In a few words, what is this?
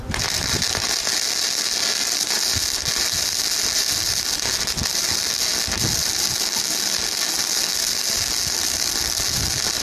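welder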